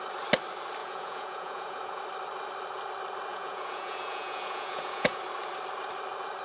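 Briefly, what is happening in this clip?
Airsoft tank running with a steady mechanical whir.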